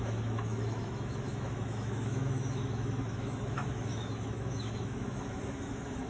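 Funicular car in motion, its drive giving a steady low hum. Faint high chirps repeat about twice a second behind it.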